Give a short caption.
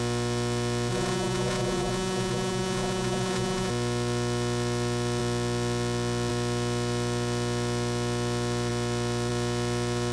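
Steady electrical mains hum: a loud, unchanging low buzz with a stack of higher steady tones above it.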